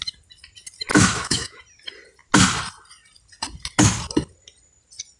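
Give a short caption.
Hand chopping at a dry jurema trunk.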